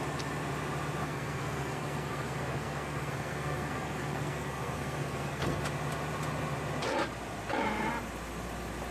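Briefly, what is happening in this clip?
Lifted Ford Excursion's engine running steadily.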